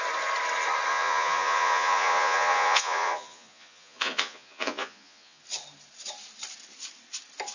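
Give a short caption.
Sieg SX2P mini mill running with a drill bit cutting a 6 mm hole through a metal spacer: a steady, even machine whine.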